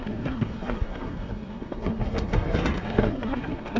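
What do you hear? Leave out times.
Mountain bike rolling fast down a dirt trail, with wind rumbling on the microphone and the bike rattling and knocking over bumps. The noise swells and dips as the speed changes.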